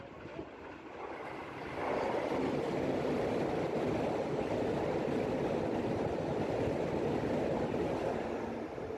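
Keisei 3100-series electric commuter train passing through a station at speed without stopping. A rush of wheels on rail builds and turns loud about one and a half seconds in, holds steady for about seven seconds as the cars go by, then eases off near the end as the train clears.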